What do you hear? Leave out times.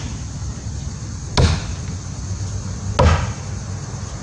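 CRKT Woods Chogan tomahawk on a long curved cane handle chopping into a small standing dead, well-cured maple trunk.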